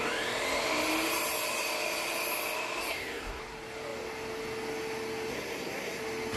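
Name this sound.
miter saw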